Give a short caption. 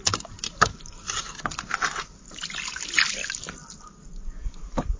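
Water sloshing and splashing in a vessel.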